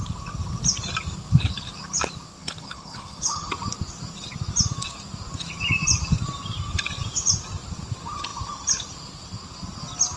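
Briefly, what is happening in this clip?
Birds and insects.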